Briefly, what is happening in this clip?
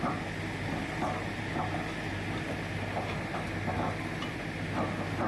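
Truck-mounted down-the-hole (DTH) borewell drilling rig at work: its engine and air compressor run steadily with a hiss of compressed air blowing slurry out of the bore.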